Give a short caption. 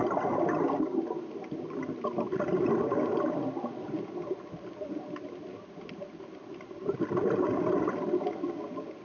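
Scuba diver breathing underwater through a regulator.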